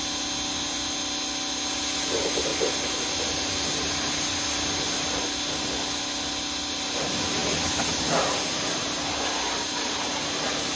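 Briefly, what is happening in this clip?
Ryobi pressure washer running steadily, its motor drone over the hiss of the water jet spraying onto a car.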